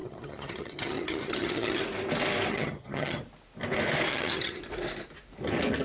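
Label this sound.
autofocus motor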